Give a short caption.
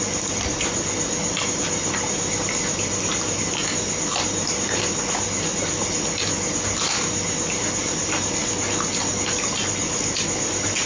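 Two people eating with their hands and chewing: irregular soft wet clicks and smacks of mouths and fingers in curry and rice.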